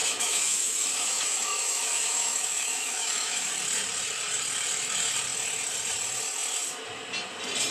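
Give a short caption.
Bar-bending machine running, its turntable slowly winding a square steel bar into a scroll around the centre die: a steady mechanical rubbing and grinding noise whose high hiss drops away and returns several times.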